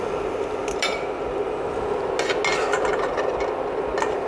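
A metal spoon clinking and scraping against a steel pan and a plate as solids are lifted out of simmering broth: about five sharp clinks over a steady background hum.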